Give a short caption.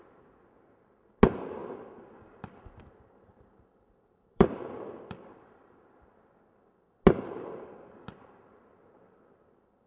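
Seven-shot consumer fireworks cake firing.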